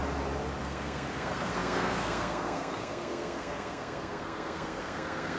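Engines of two light aerobatic aircraft droning overhead. The low engine note is strongest at the start and fades, then a broad rushing swell comes about one and a half seconds in as they pass.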